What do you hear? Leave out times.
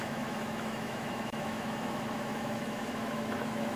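Steady low mechanical hum.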